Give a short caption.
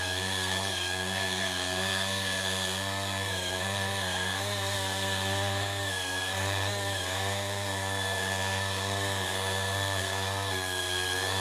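Small engine of a CY80 foldable mini tiller running steadily at working throttle while its ridger cuts a furrow through soil, the pitch wavering slightly as the load changes.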